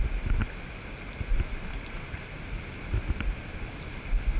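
River water flowing steadily, a continuous rushing hiss, broken by a few low thumps and faint clicks.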